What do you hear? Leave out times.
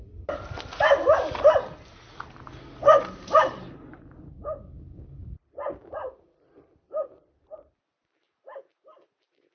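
A dog barking.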